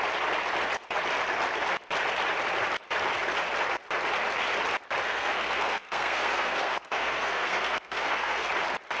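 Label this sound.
applause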